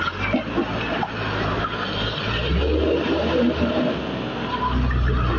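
Light truck's engine labouring at high load as the truck drags itself through deep mud ruts. It runs as a steady low rumble that swells in the middle and again near the end, with a thin high whine coming and going over it.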